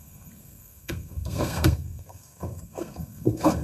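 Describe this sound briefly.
Hands handling the parts of a tablesaw tenon jig: a scatter of small knocks, clicks and rubbing as a washer, a clamping lever knob and a clear plastic blade guard are fitted and adjusted.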